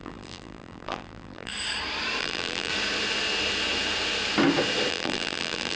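The four motors and propellers of a DJI Phantom 2 Vision+ quadcopter start up suddenly about one and a half seconds in, then run on as a steady whirring hiss with a thin high whine.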